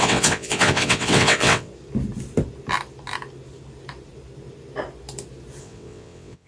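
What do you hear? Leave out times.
Typing on a computer keyboard.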